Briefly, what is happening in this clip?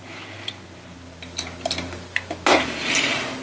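Scattered quiet clicks and ticks of a computer mouse and desk.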